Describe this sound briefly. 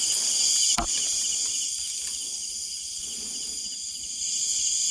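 Steady high-pitched night chorus of crickets and other insects.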